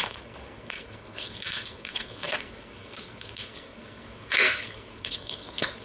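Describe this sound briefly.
Trading card packs being handled, with scattered small ticks and rustles of plastic wrapper.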